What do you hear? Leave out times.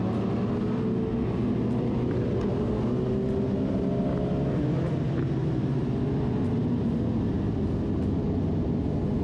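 Several sportbike engines running together, their pitches rising and falling as they accelerate and shift.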